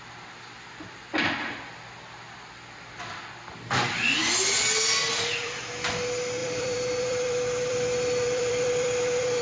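A knock as a pine board is set down, then a chop saw starts and cuts through the board in about a second and a half. A motor whine runs on at a steady pitch for about five seconds and then winds down near the end.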